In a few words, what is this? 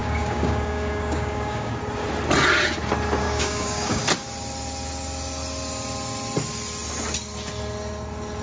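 industrial machine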